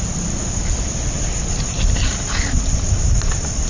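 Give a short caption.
Steady high-pitched chorus of insects, with a low rumble underneath and a few faint clicks.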